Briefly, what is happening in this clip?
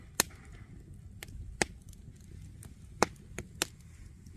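Wood campfire crackling: logs burning in a fire ring give sharp, irregular pops and snaps.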